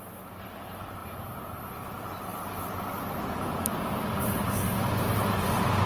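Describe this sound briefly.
Amtrak Empire Service train hauled by two Genesis diesel locomotives passing.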